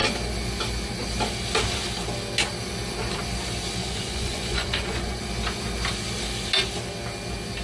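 Scattered sharp clicks and light taps of circuit boards and their plastic and metal parts being handled and pulled inside an opened dialysis machine, the loudest click about six and a half seconds in, over a steady low hum.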